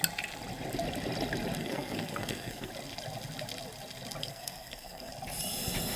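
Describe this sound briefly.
Scuba diver breathing through a regulator underwater, muffled by the camera's waterproof housing.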